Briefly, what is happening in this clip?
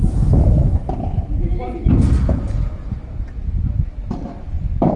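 Padel rally: the ball is struck back and forth by padel rackets and bounces on the court, a series of sharp, irregular knocks.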